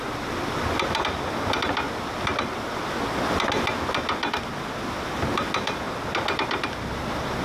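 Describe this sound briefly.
Canal lock paddle gear being wound up with a windlass.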